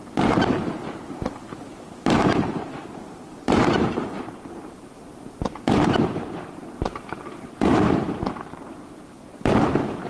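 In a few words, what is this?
fireworks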